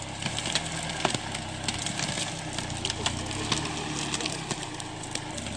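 Dry twigs and branches cracking and snapping under the tyres of a Toyota Land Cruiser 70 as it crawls through forest brush, many sharp cracks in irregular succession over the engine's low, steady running.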